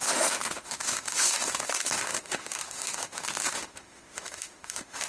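Foil wrapper of a trading card pack being torn open and crinkled by hand: a dense run of crackling that thins to a few scattered crinkles in the last second and a half.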